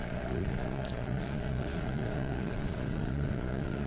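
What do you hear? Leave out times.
Steady hum and whir of an SMT production line: Hanwha DECAN pick-and-place machines running and placing components, with two faint clicks.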